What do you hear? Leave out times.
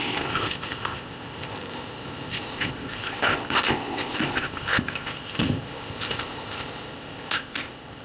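Handling noise from working on a small LED inspection lamp: scattered light clicks, taps and scrapes of parts being fitted.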